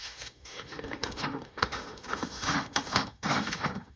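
Paper rustling with a run of light clicks and taps as a page of a spiral-bound notebook is turned over.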